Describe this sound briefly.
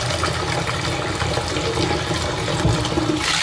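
Kitchen tap running steadily into a stainless steel sink while clams are rinsed by hand in a colander. The shells click and knock against each other and the colander as they are rubbed.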